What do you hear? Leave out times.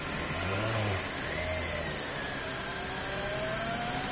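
Suzuki Bandit 650S inline-four engine pulling away at low speed.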